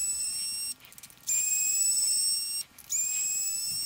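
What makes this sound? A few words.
electric screwdriver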